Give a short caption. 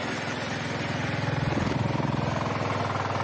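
Engine of a walk-behind maize harvester running steadily under load while its cutters take maize stalks, a fast even rhythm throughout.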